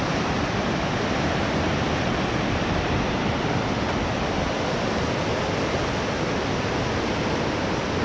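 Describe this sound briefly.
Steady rush of ocean surf breaking on rocks and sea stacks, an even noise with no let-up.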